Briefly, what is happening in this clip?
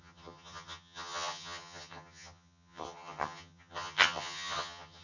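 Toy packaging being handled and opened by hand: irregular rustling and crinkling with scattered sharp clicks and light knocks.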